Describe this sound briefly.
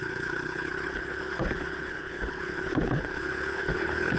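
Dirt bike engine running at a fairly steady speed on a trail ride, with frequent sharp knocks and clatters over it.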